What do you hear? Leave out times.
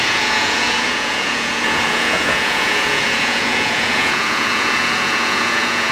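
Food processor running steadily, grinding Spanish mackerel (tenggiri) flesh with salt and sugar into a smooth, sticky paste.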